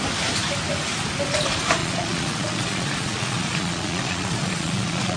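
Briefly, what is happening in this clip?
Hands washing vegetables in a metal basin of water: light splashing and sloshing with a few short sharp clicks, over a steady background hiss.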